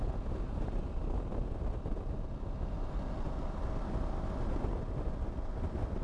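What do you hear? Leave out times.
Wind rushing over the microphone with the steady drone of a Yamaha Super Tenere parallel-twin motorcycle engine, riding at a constant road speed.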